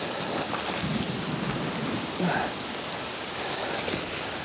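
Steady rain falling on the trail and woods, with one short louder sound about halfway through.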